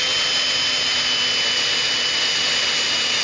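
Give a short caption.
Ryobi cordless drill driving a step bit through a car's sheet-metal deck lid, enlarging pilot holes to 3/8 inch.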